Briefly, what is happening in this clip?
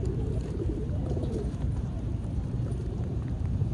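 Pigeons cooing.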